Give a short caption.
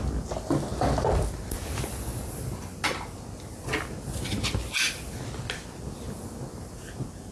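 Plastic water bottle being handled: scattered clicks, knocks and crinkles as the cap is twisted and the bottle is moved and set down on the table.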